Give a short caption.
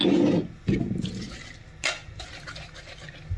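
Handling of toiletry bottles: a few sharp clicks and knocks of plastic containers and caps.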